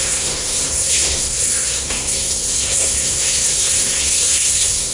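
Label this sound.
pouring water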